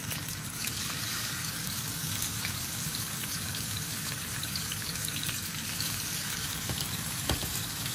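Pork chops sizzling and crackling in hot olive oil in a frying pan as more chops are laid in with tongs, with one sharp knock near the end.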